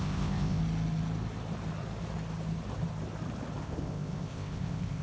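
Small Mercury tiller outboard motor running at steady speed, pushing a small boat across the water, with a steady hum over rushing water and wind. The engine hum drops back a little about a second in and comes back up near the end.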